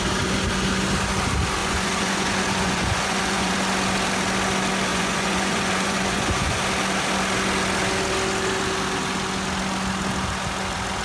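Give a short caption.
2017 Mitsubishi Mirage G4's 1.2 L MIVEC three-cylinder engine idling with a steady hum and an even tone.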